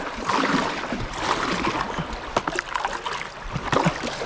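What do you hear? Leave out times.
A kayak being paddled up a shallow rapid: paddle strokes splashing, with small knocks, over water running fast across rocks.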